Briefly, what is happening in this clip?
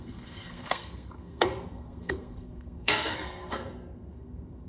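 Handling noise from work gloves and tools in a tool belt: quiet rustling with about five sharp metallic clinks scattered through.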